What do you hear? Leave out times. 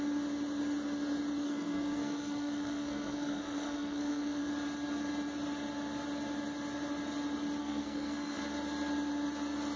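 Besan (gram flour) pulverizer running steadily at full speed, grinding: a loud, even motor hum with one strong steady tone over a dense rushing noise.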